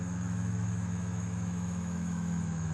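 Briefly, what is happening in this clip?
An engine running steadily with a low, even hum.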